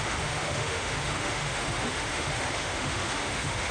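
Steady, even rushing noise with no rhythm and no distinct events.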